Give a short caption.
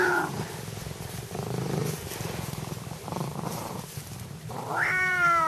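Tonkinese cat purring close up.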